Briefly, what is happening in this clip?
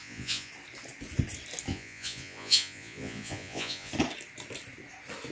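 Close-up eating sounds: a person chewing and smacking, with irregular soft mouth clicks as noodles are eaten by hand.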